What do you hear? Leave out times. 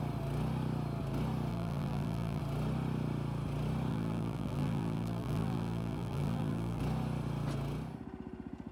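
Small 9.5-horsepower engine of a mini backhoe running steadily while driving its hydraulic pump as the bucket digs a trench.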